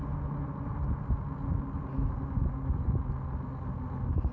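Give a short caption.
E-bike riding on power assist over a concrete street: a steady motor hum with wind and road noise, and irregular knocks and rattles as the bike rolls over bumps.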